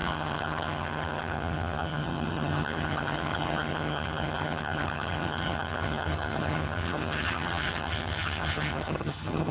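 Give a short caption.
Caterpillar D6R XL crawler dozer's diesel engine working, its note rising and falling with the load as it pushes into trees and brush. Scattered sharp cracks of breaking wood.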